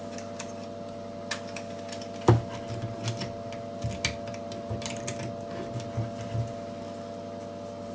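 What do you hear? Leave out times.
Scattered clicks and knocks of a small brushed drill motor and its gearbox being handled and fitted back together.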